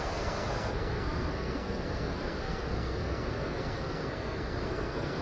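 Wind buffeting the microphone: a steady rushing noise with a heavy, uneven low rumble. The higher hiss dulls about a second in.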